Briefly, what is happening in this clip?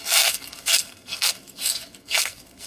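Stainless saucepan of hot melted butter and water being moved back and forth on a gas-range grate.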